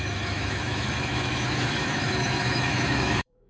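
Laboratory sieve shaker running with a stack of metal sieves: a loud, steady mechanical noise with a low hum underneath. It starts sharply just after the start and cuts off abruptly about three seconds in.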